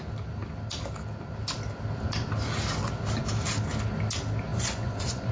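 Close-miked mouth sounds of eating boiled crawfish: irregular sharp clicks of lip smacking and chewing, with a brief sucking hiss about halfway through.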